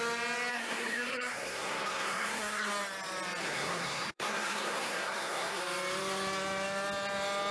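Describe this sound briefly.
Small two-stroke racing minibike engines revving high as the bikes race past, their pitch rising and falling with throttle and as they pass. The sound breaks off abruptly several times.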